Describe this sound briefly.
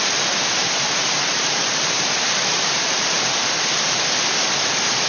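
Water rushing steadily over a river weir's sloping concrete spillway, a loud, even wash of white water.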